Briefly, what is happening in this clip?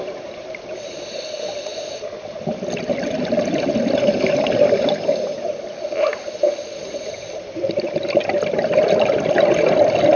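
Scuba diver breathing through a regulator underwater, heard through the camera's underwater housing.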